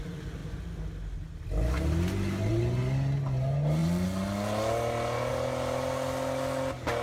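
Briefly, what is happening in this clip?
Jeep Wrangler engine pulling up a snowy ramp.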